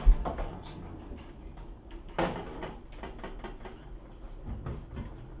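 Metal baking tray pulled out of a gas cooker's oven and set down on the stove top, with a series of metallic clatters and knocks; the loudest clank comes about two seconds in, and a few lighter knocks follow near the end.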